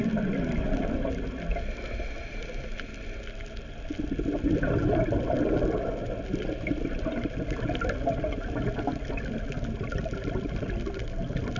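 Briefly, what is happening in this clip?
Muffled underwater noise through a GoPro Hero 3's waterproof housing.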